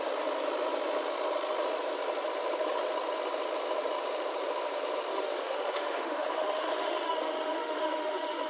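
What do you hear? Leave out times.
JCB 3DX backhoe loader's diesel engine running steadily under load with a rattle as the front loader bucket pushes soil.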